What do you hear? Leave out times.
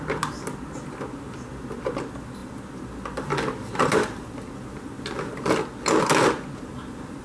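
Light clicks and taps of makeup items being handled while concealer is blended.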